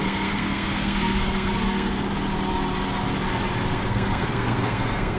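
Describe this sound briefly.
Diesel engine of a large farm tractor running steadily under load during grass silage work, with a steady rushing machinery noise over it.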